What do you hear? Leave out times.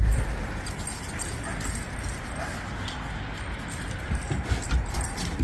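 Two dogs play-wrestling in snow.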